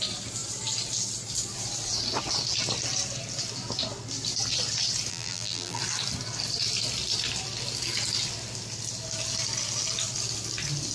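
Water from a hose spraying onto a Rottweiler's wet coat and splattering on a concrete floor: a steady hiss broken by irregular splashes.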